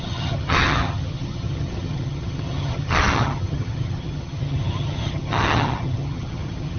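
Sleeping English bulldog breathing: three faint, breathy puffs about two and a half seconds apart, over a steady low hum.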